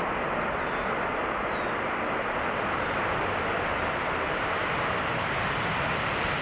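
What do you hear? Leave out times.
Rockwell B-1B Lancer's four General Electric F101 afterburning turbofans at full afterburner on the takeoff roll and liftoff.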